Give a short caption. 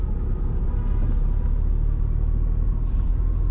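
Road noise of a car driving in city traffic: a steady low rumble.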